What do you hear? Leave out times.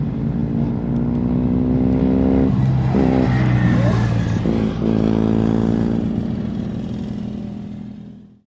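Engines of several small historic single-seater racing cars running at speed on a circuit, the engine note shifting in pitch as they pass and accelerate.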